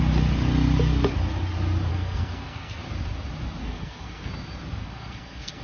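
A motor vehicle's engine running and fading away over the first two seconds, then a low background with a couple of sharp clicks as the red plastic casing of an instant water heater is pried open by hand.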